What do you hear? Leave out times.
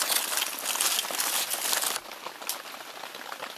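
Heavy rain pattering and drumming on a tent's fabric roof, a dense spray of small ticks.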